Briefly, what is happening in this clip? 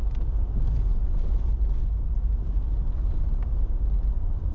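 Jeep driving slowly on a dirt road, heard from inside the cab: a steady low rumble of engine and tyres, with a few scattered small clicks.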